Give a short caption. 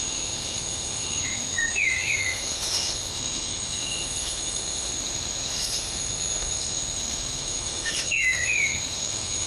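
Insects trilling steadily in a faint, high-pitched chorus.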